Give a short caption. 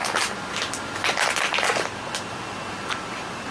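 A cat crunching pieces of dry cat food, a quick run of crisp cracks as it chews. Two bouts of chewing.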